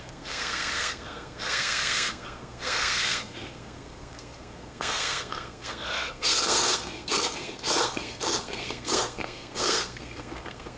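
A man blowing on hot instant noodles held up on chopsticks, three long breaths, then slurping the noodles in the second half: one loud slurp followed by a quick run of short, sharp sucks.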